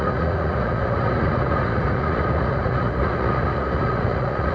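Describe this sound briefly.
Steady drone of a running engine or vehicle, with a few faint clicks.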